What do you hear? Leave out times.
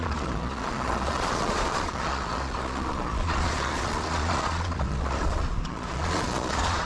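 Skis scraping and carving down groomed, packed snow, with wind rushing over the camera microphone; the rush rises and falls in waves through the run.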